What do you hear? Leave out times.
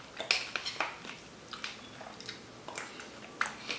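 Someone eating gazpacho: irregular, wet mouth sounds of eating.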